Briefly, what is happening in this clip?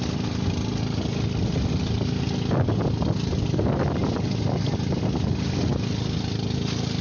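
Engine of a motorized outrigger boat (bangka) running steadily while under way, with water splashing against the hull and outrigger.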